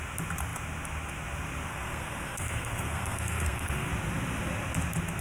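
Computer keyboard typing in short clusters of keystrokes, with pauses between them, over a steady low background hum.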